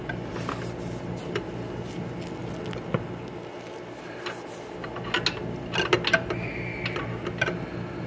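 A socket wrench on a long handle being fitted and worked on the drive-belt tensioner bolt of a Toyota Fortuner V6, making scattered metallic clicks and taps. There is a quick cluster of clicks about five and a half seconds in, over a steady low hum.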